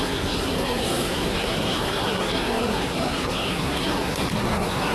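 Many birds chirping and twittering at once, a dense run of short quick calls, over a low steady hum.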